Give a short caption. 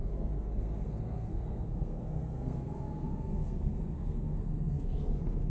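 Engine and road noise heard from inside a vehicle driving slowly along a paved street.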